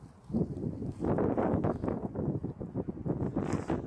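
Wind buffeting the microphone in uneven gusts, with a brief lull just after the start and the strongest gust about one and a half seconds in.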